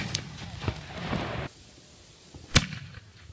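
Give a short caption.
Aerial fireworks bursting overhead.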